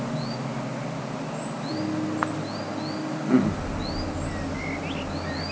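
A thrush calling with short, high chirps, repeated irregularly about every half second, while holding food in its beak; a few lower notes come near the end. A brief soft knock a little past halfway is the loudest moment.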